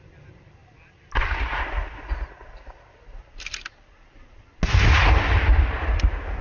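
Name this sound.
fireworks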